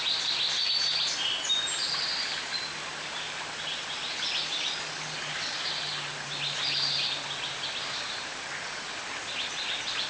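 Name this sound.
birds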